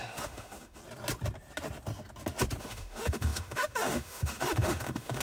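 A cardboard box being opened and handled: the lid and flaps scraping and rustling, with irregular knocks and taps.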